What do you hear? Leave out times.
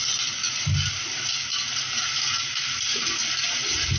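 Seasoning granules poured from a plastic shaker into a pot of water: a steady soft hiss with fine pattering ticks.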